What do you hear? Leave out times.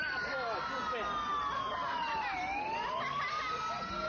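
Emergency vehicle siren on a slow wail.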